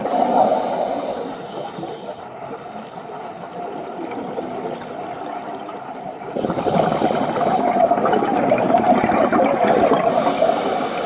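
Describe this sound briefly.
A scuba diver's regulator exhaling.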